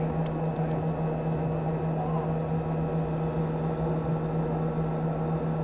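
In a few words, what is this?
spacecraft cabin audio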